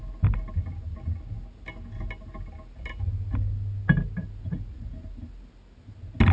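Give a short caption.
Close handling noise of fly tying at a vise: irregular rustles, small clicks and soft knocks as thread and materials are wound onto the hook.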